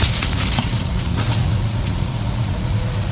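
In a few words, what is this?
dog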